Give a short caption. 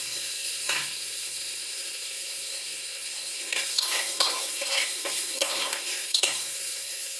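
Carrot and potato pieces sizzling in hot butter in a pressure cooker pan, with a spoon clicking and scraping against the metal pot as they are stirred, in two spells.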